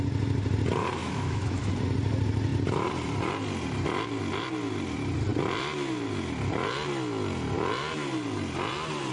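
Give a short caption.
Suzuki Gladius's 645 cc V-twin engine running through an Ixil aftermarket exhaust. It idles steadily.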